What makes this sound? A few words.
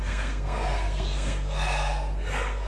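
breathing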